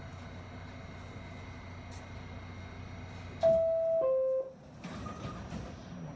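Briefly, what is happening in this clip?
Steady hum inside an R68A subway car.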